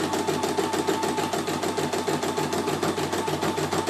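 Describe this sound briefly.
CNY E900 computerized embroidery machine stitching a design: rapid, steady needle strokes over the whine of its motor, which shifts in pitch a few times.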